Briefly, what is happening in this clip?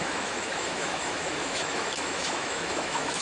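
Outdoor background: a steady hiss with scattered small clicks and rustles.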